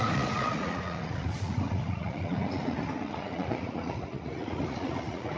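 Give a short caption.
Diesel-hauled passenger train passing close by: the sound builds as the locomotive comes past.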